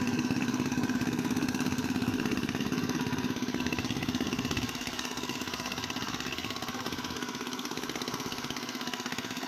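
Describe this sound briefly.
Engine of a walk-behind mud boat tiller running steadily under load as it works a flooded rice paddy.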